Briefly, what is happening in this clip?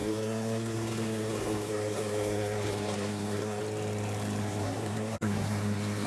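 Longtail boat engine running steadily under way, a loud, even, low drone over a hiss of wind and water.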